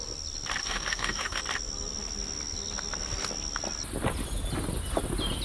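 An insect's steady, high-pitched buzz over quiet forest background, cutting off abruptly about three and a half seconds in. A quick run of faint clicks comes about half a second in.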